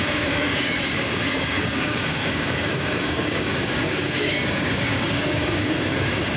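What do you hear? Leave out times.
Freight cars of a Norfolk Southern coal train rolling past close by: a steady roar of steel wheels on rail, with high-pitched wheel squeal coming and going.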